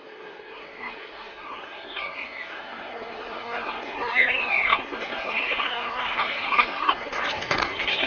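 Outdoor ambience fading in with many birds chirping, the calls growing denser as it goes, and a few sharp clicks near the end.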